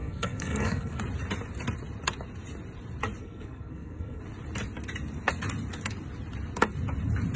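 Hailstones striking hard surfaces: scattered sharp clicks at irregular intervals, a few a second, over a steady low rumble of the storm.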